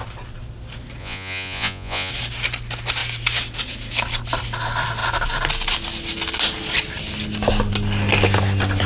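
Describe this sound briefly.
Cardboard packaging being handled: a small box is opened and a black felt-covered case slid out and unfolded.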